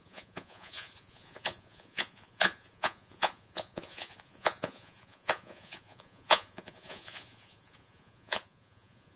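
White fluffy slime being poked and squeezed by fingers, giving off sharp pops and crackles at irregular intervals, a few a second, thinning out with a last pop a little before the end.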